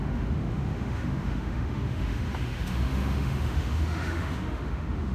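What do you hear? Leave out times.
Low, steady jet rumble from a departing Boeing 737 as it climbs away, slowly fading.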